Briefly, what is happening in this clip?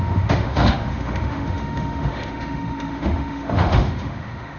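Rear-loader garbage truck's packer running a compaction cycle.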